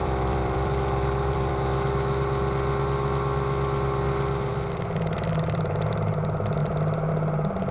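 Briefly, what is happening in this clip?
Bass boat's outboard motor running at speed, a steady loud engine drone with wind and water rush.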